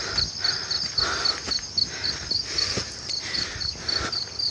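An insect chirping in a steady, high-pitched pulse, about five chirps a second, with faint scattered taps and rustles.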